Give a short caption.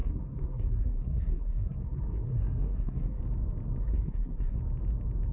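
Steady low rumble of road and engine noise heard inside a moving car's cabin, with tyre noise over the road surface.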